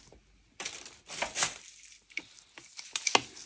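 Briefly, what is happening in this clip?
Snap-off utility knife blade scraping the dry crust off a large lump of edible mocha clay, in irregular crackling strokes as flakes break away.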